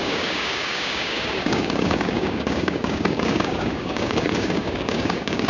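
Aerial fireworks going off in a dense run, turning louder about one and a half seconds in with rapid crackling and popping.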